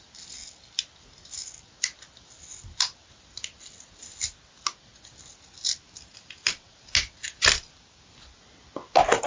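Adhesive foil tape being peeled by hand off a GoPro screen's metal backing: scattered faint crackles and sharp little clicks, with a few louder clicks after the middle and near the end.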